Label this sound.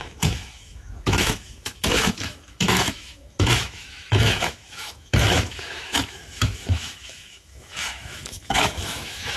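scraping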